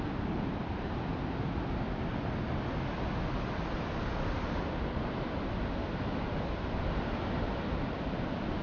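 Wind buffeting the microphone over the steady wash of Pacific Ocean surf.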